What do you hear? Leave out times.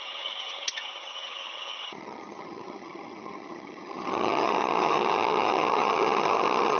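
Propane torch burner firing into a home-made furnace.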